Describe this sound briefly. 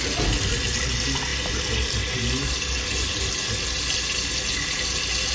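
Kitchen faucet running a steady stream of water into a metal pot of dried pinto beans, filling it to soak the beans.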